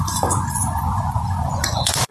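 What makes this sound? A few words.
ambient noise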